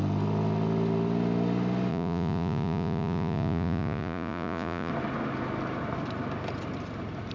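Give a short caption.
Pontiac Grand Am's 3.4-litre V6 heard through its stock exhaust (stock muffler, resonator and high-mileage catalytic converter) from the rear bumper while driving. The engine note climbs in pitch as the car accelerates, drops back sharply a few times and climbs again.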